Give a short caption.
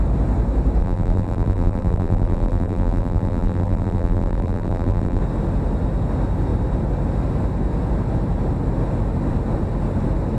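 Cabin drone of the Comco Ikarus C42C microlight's engine and propeller in flight on approach, a steady low, noisy hum with the wind of flight.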